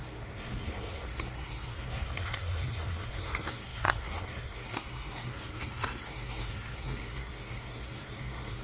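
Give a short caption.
Insects trilling steadily in a continuous high-pitched chorus.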